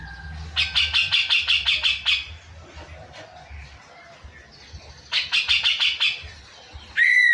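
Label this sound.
bulbul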